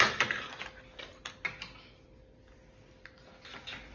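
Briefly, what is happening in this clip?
Game discs dropped one at a time into a giant Connect Four board, each landing with a sharp clack.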